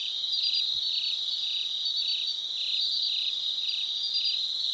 Unnamed Road, Haru, Kikuchi, Kumamoto, Japan - Mt. Aso Autumn Crickets
Autumn crickets heard while camping in a forrest.
熊本県, 日本